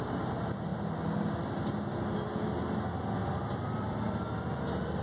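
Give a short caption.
Volvo B6BLE bus's six-cylinder diesel engine with ZF automatic gearbox, heard from inside the passenger saloon while the bus is under way.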